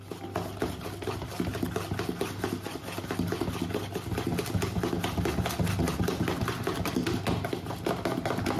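Urad dal batter being beaten by hand in a bowl: rapid, uneven stirring strokes, several a second, over a steady low hum.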